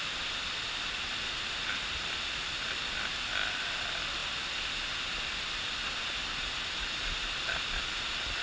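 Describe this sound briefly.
Steady rushing of a mountain torrent in the gorge below the bridge.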